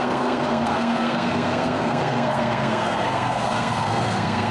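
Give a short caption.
Hobby Stock race cars running at racing speed in a close pack, their engines making a steady, loud drone whose note wavers slightly as they lap.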